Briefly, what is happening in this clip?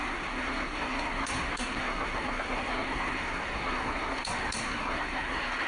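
Metal shaper running a power-fed cut across a flame-cut steel edge.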